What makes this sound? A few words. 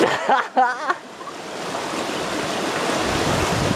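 stream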